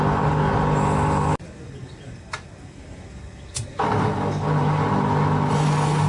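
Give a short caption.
Beko washing machine running with a steady low hum.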